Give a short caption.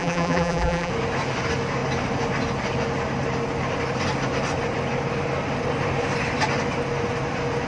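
Inside an intercity bus cruising at highway speed: a steady engine drone and tyre-and-road noise, with a faint steady whine and scattered light rattles from the cabin.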